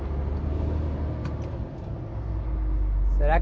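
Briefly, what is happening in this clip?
Heavy truck's diesel engine running with a steady low rumble, heard from inside the cab.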